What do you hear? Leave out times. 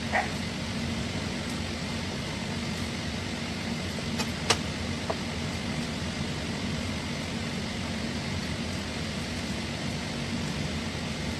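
Kitchen knife chopping and mincing garlic on a wooden cutting board.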